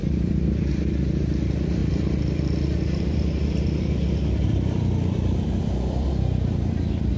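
Open-air background noise: a steady low rumble with a faint high-pitched whine that breaks off now and then.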